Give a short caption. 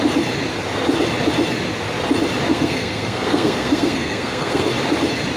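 A passenger train passing at speed.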